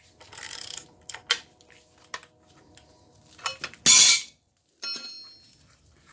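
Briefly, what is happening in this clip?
Scattered metal clicks and clinks from a steel screw-type bushing press and a ratchet being worked on a suspension knuckle.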